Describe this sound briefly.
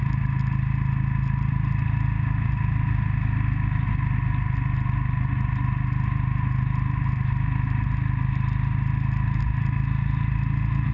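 Onboard sound of a motor vehicle travelling steadily along a road: the engine running at an even pitch under road and wind noise.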